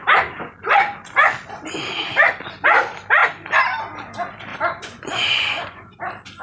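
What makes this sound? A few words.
dog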